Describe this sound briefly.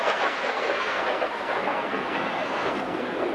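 Jet noise from a Panavia Tornado's twin RB199 turbofans on a display pass.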